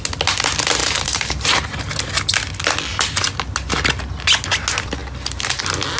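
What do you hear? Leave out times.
Slime being kneaded and squeezed by hand.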